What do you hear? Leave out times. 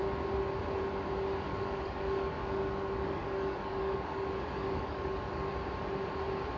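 Running sound inside a 415 series 1500-subseries electric train's motor car (MoHa 415-1501): its MT54 traction motors hum at a steady pitch over the noise of wheels on rail as the train runs at an even speed.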